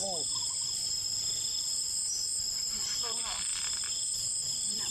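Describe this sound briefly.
Steady high-pitched insect chorus: two continuous shrill tones that do not change. Faint voices talk briefly now and then.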